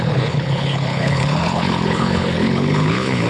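Dirt bike engine running at low revs, then revved up and down several times in quick succession in the second half.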